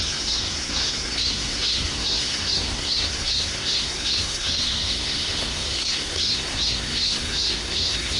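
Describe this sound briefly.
Cicadas singing in summer woodland: a steady high buzz.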